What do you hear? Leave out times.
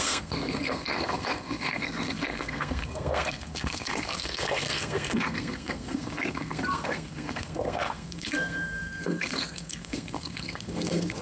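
A person slurping instant ramen noodles close to the microphone, in a series of loud slurps.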